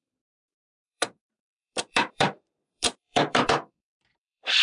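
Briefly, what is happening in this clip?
Small magnetic balls clicking together as magnetic-ball sections are snapped into place: irregular clusters of sharp clicks.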